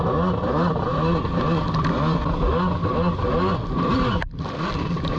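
Jet ski engine revving up and down about twice a second over a steady engine drone. There is a sudden brief break in the sound about four seconds in.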